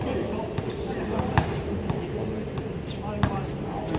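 A basketball bouncing on an outdoor hard court: a few separate sharp thuds, the loudest about one and a half seconds in.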